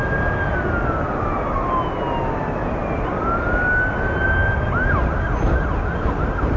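Emergency vehicle siren in a slow wail, rising, holding and falling, then rising again and switching to a fast repeated yelp a little past halfway, over a steady background rumble.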